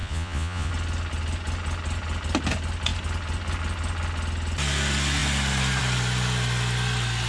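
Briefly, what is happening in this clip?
Side-by-side utility vehicle's engine idling steadily.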